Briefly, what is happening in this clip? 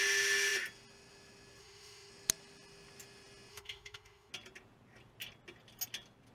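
Milling machine running with a steady high whine as a 12 mm four-fluted end mill cuts a slot in a metal T-nut blank.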